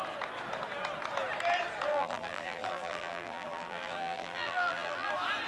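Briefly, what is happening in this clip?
Trackside spectators shouting and cheering at distance runners as the pack goes by, many voices overlapping and yelling at once.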